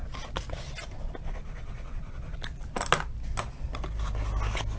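An adhesive tape runner scratching along a flap of cardstock, then the cardstock box being handled and folded, with rustling and a few sharp clicks about halfway through.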